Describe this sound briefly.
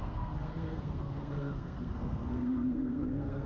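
Racing kart's engine heard from onboard the kart, its pitch climbing as it accelerates and dropping away when it backs off, several times over.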